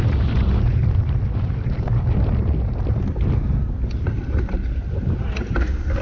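Wind buffeting the microphone of a handlebar-mounted action camera on a racing motorcycle, a loud steady rumble with the bike's engine and running noise mixed underneath. A few short knocks come past the middle.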